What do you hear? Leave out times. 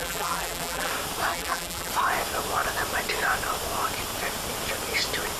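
A person whispering, with a few sharper hissing sounds among the words.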